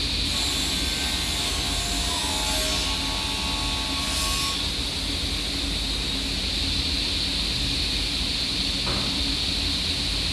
Bergen National Academy of the Arts, woodshop
Bergen, Norway